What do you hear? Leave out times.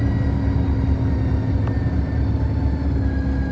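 City bus heard from inside the cabin while driving: drivetrain rumble with a whine that slowly falls in pitch as the bus eases off.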